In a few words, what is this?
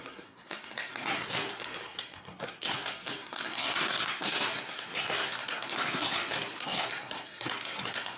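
paper wrapping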